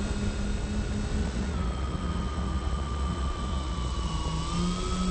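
The twin electric motors and propellers of a MyTwinDream FPV model plane whining steadily, heard from the onboard camera over heavy wind rush; two close tones show the two motors running at slightly different speeds. The pitch dips about two seconds in and climbs back up near the end.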